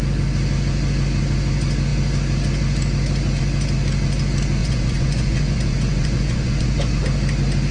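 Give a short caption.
An engine running steadily at a constant speed, with light ticking and rattling over it that grows busier in the later part.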